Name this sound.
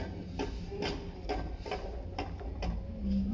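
weeding tool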